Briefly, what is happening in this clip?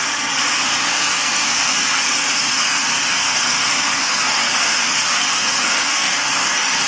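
A few light knocks.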